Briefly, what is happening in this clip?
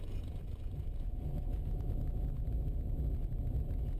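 Vehicle engine and tyres on a dirt road, heard from inside the cabin: a steady low rumble.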